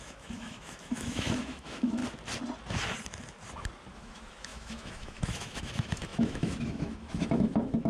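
A spoon scraping and knocking against a metal pot as porridge is scooped out, with a run of quick knocks near the end.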